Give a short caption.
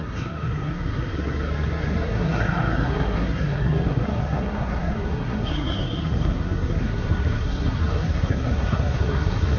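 Street ambience of road traffic.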